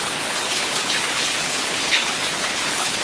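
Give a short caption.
Shallow mountain river rushing over rocks: a steady splashing of fast-flowing water.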